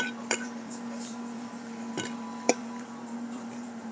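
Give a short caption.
Metal fork clinking and scraping against a ceramic dinner plate while scooping up food: about half a dozen sharp clinks.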